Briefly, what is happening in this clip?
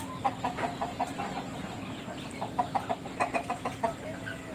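Chickens clucking.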